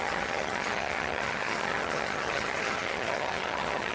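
Spectators applauding steadily, mixed with crowd noise.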